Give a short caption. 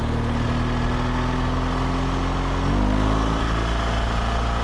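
BMW GS Adventure boxer-twin engine pulling under acceleration, its note rising slowly.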